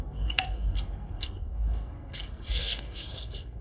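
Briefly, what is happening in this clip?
Wooden chopsticks clicking and scraping against a porcelain bowl while eating, with short slurps.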